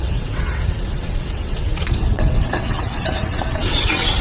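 Onions, tomatoes and green chillies sizzling in oil and ghee in an aluminium pot, with a wooden spatula knocking and scraping as it stirs in ginger-garlic paste. The sizzle grows louder about halfway through as the stirring gets going.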